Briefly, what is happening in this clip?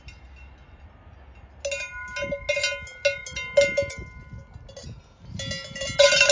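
Cowbells on grazing cattle clanging irregularly in bursts of ringing metallic strokes.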